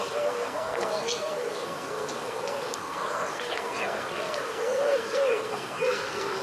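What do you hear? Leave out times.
Canada and greylag geese calling at a distance in a steady run of short, repeated honks, with small birds chirping in short high notes over them.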